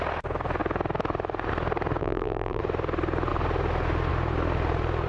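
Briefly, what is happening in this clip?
MV-22 Osprey tiltrotor running its twin turboshaft engines and proprotors: a loud, steady roar over a deep, even rotor hum.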